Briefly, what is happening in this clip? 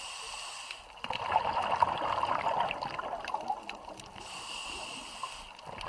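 Scuba diver's breathing through a regulator underwater: a short hiss on each inhale.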